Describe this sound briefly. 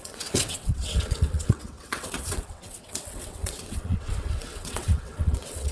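Wood campfire crackling, with irregular sharp snaps.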